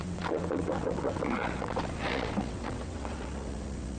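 A small dog whimpering in a string of short, high yelps for about two seconds, over a steady low hum.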